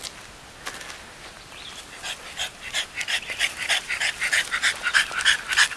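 A dog panting, about five quick breaths a second, starting about one and a half seconds in and growing louder.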